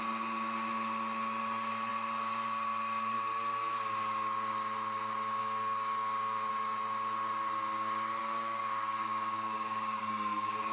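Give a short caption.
Air-powered random-orbit palm sander sanding the sealer coat on a wooden box.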